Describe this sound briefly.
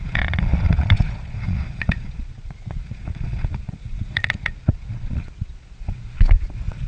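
Handling noise as a small perch is unhooked and let go from a float tube and the spinning rod is picked up again: a low rumble throughout.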